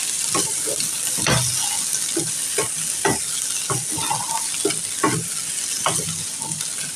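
Wooden spoon stirring githeri (maize and beans) with fried onions in a stainless steel saucepan: irregular scrapes and clacks against the pan, the sharpest about a second in, over a faint sizzle of frying.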